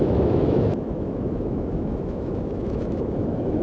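Wind buffeting the microphone over rough surf breaking on the beach, a steady low rumble. About a second in it drops in level and turns duller.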